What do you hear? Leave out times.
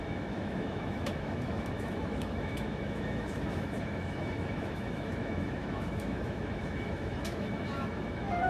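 Interior running noise of a New Taipei Metro Circular Line train on its elevated track.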